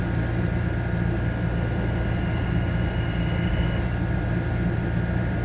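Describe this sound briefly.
Steady mechanical background hum.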